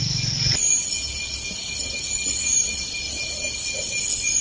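Night insects calling steadily in a high pitch, with a chorus of shrill tones and a fine pulsing trill; the mix of calls changes about half a second in.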